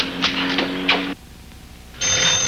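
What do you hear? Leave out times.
Old-style telephone bell ringing in repeated rings.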